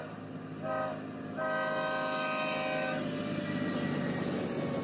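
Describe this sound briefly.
Freight train locomotive's air horn sounding the grade-crossing signal of long, long, short, long as the train approaches.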